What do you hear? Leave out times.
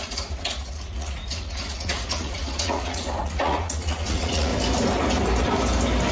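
Steel mower blade handled and set down onto a cone-type tabletop blade balancer to check its balance after sharpening: scattered light metal clinks and scrapes.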